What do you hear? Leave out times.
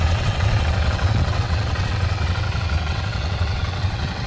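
Ducati Scrambler Icon's air-cooled 803 cc L-twin engine idling steadily, a low, even running note.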